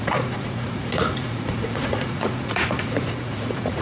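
Scattered light plastic clicks and taps from handling a Deebot N79 robot vacuum's brushes and parts. The clicks come irregularly, about seven or eight of them, with the sharpest about three quarters of the way through.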